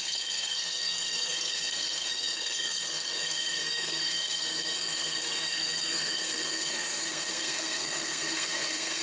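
AGP 1800 W handheld diamond core drill running in first gear with percussion off, wet-cutting a hole in a slab with water fed to the core bit. A steady motor whine with several high tones over a hiss.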